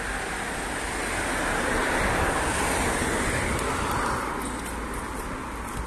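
City street traffic: a passing vehicle's noise swells to a peak about two and a half seconds in, then fades away.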